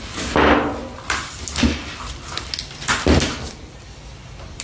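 Hand tools knocking on a plywood workbench: two sharp knocks, the first about half a second in and the loudest, the second about three seconds in, with small handling clicks between them.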